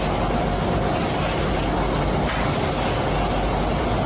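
HF 1080 automatic hot foil stamping machine running, a steady dense mechanical clatter of its sheet-feeding and transport mechanism, with a brief sharp click about two and a half seconds in.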